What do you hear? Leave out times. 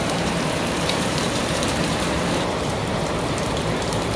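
Steady rain falling.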